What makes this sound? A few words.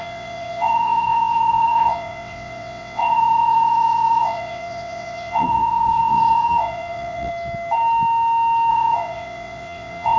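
crossing siren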